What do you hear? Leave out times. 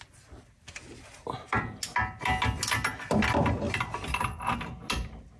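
Hand tools clanking and knocking on a car's front brake caliper: a socket ratchet and a long breaker bar being picked up and fitted onto the caliper bolts. The thunks and clatters come irregularly, with quiet gaps between.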